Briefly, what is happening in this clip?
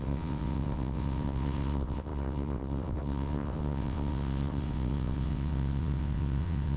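Freshly repaired Mercury F3.5 single-cylinder four-stroke outboard motor running steadily under way, with wind and water rush.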